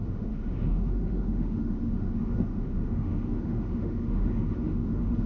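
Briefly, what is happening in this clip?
Steady low rumble of a car driving in slow city traffic, engine and road noise.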